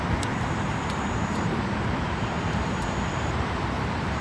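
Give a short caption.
A hooked crucian carp splashing and sloshing in shallow water as it is drawn to the bank, over a steady rushing background noise, with a few light clicks.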